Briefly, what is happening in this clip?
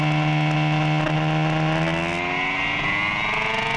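2015 BMW S1000RR's inline-four engine at full throttle, its pitch climbing steadily.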